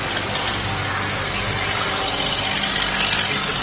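Steady background noise in an old lecture recording: an even hiss with a low, constant hum underneath and no distinct event.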